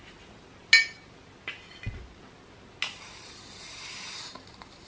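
White ceramic oil burner and its bowl knocking together as they are handled: one sharp, ringing clink about a second in, then lighter knocks and a dull thud. About three seconds in comes a steady hiss lasting a second and a half.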